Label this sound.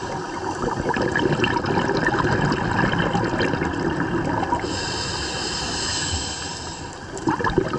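scuba regulator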